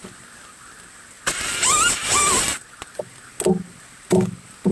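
Chainsaw engine running in two short loud bursts with a wavering pitch, followed by three short knocks.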